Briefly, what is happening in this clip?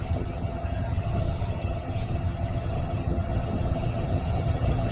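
Steady low rumble of an express passenger train approaching the station, its locomotive still some way off down the line.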